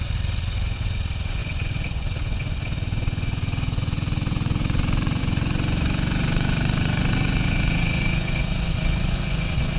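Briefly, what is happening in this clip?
1967 BSA B40 WD single-cylinder motorcycle engine running under way.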